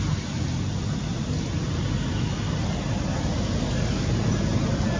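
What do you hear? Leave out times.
Steady low rumble of outdoor background noise.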